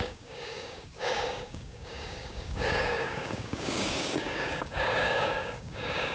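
A man breathing hard close to the microphone, one heavy breath about every second, winded from climbing over boulders. A single light click sounds about two-thirds of the way through.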